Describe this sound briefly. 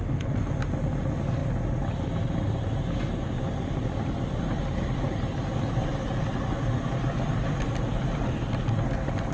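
HO scale model train running on the track, heard from the camera car riding on it: a steady rumble of wheels on rail with the hum of the locomotive's motor.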